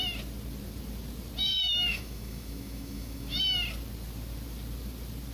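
A kitten mewing three times, short high-pitched mews that rise and fall in pitch, about two seconds apart; the middle mew is the loudest and longest.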